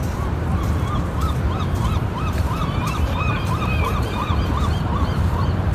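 A bird calling in a rapid, even series of about fifteen notes, each rising and falling in pitch, roughly three a second, stopping near the end.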